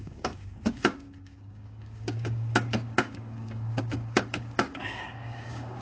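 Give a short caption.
Irregular sharp metal knocks and clinks as a BMW Z3's alternator is wiggled loose from its mounting bracket.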